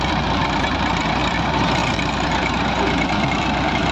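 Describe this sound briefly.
New Holland 3220 tractor's diesel engine running steadily under load while the Shaktiman rotavator behind it churns dry soil, a dense continuous working sound with a steady high whine over it.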